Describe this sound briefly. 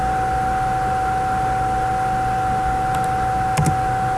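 Computer mouse clicking.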